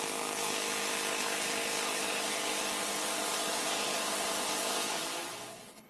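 Small Tesla coil sparking from a point on its toroid: a steady buzz with a fixed pitch and many overtones, which fades out and stops about four and a half to five and a half seconds in.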